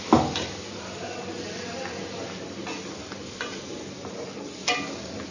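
Wooden spatula stirring a thick okra masala gravy in an aluminium kadai over a gas flame, the gravy sizzling steadily. The spatula knocks sharply against the pan about half a second in and again near the end, with a few lighter taps between.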